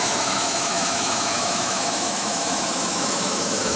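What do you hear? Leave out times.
Rebuilt Bulleid Merchant Navy class steam locomotive running slowly past close by with a steady hiss of steam, growing louder as it approaches.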